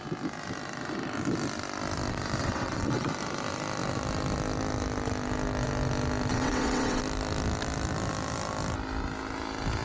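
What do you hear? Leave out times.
Saito 62 single-cylinder four-stroke glow engine of a radio-control model aircraft running in flight.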